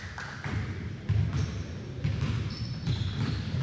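Basketball game in a gym: a ball bouncing on the court among repeated dull thuds of play, with a sharper knock about a second in. Short high squeaks come in over the second half.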